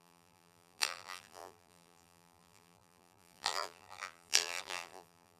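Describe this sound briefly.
Metal spoon clinking and scraping against a frying pan and a ceramic bowl while spooning pesto sauce over pasta, in about five short bursts of clinks.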